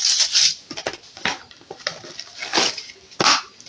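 Plastic sachets of diamond-painting drills crinkling and rustling as they are handled, with scattered light clicks and one sharp crinkle about three and a half seconds in.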